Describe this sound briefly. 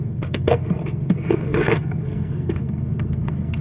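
Small clicks and light knocks of plastic fuel pump module parts being handled and fitted together.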